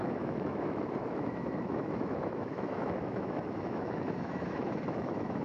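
Sikorsky S-64E Air-Crane helicopter's rotors and twin turbine engines running steadily as it flies low, mixed with wind noise on the microphone.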